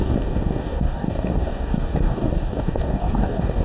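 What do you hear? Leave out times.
Bubbling lava: a thick, deep bubbling over a low rumble, with a steady stream of small pops.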